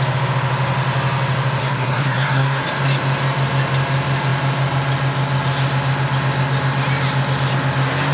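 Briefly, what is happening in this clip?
Twin GM Detroit Diesel 6-71 two-stroke inline-six diesel engines of a Euclid TC-12 crawler dozer running as the machine travels and works, a steady, rapidly pulsing drone.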